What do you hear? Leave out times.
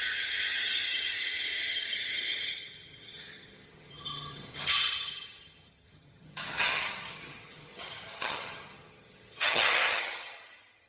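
Electric arc welding with a stick electrode on a steel loader frame.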